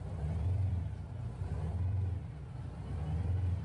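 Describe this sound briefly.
Supercharged V8 of a pro street drag car idling and creeping along with a heavy, lopey rhythm.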